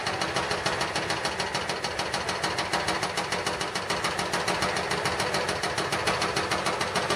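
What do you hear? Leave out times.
Diesel engines of heavy construction machinery running steadily.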